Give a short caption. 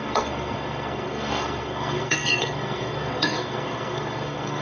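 Metal spoon clinking and scraping against a ceramic plate while scooping rice, in irregular sharp taps.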